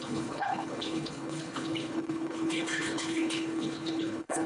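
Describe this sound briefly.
Hot oil sizzling and bubbling in a wok during deep-frying, with a steady hum beneath.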